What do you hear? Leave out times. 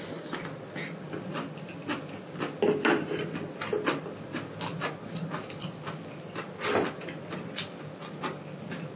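Close-miked eating sounds: a man slurping and chewing instant noodles.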